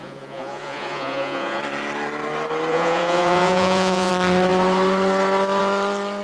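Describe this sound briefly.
Race car engines accelerating hard up a hill-climb course, the pitch rising through each gear and dropping back at each gear change.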